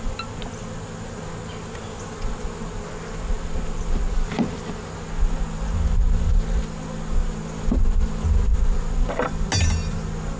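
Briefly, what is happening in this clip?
Honeybees buzzing around an open nuc hive, a steady hum, as wooden frames are handled.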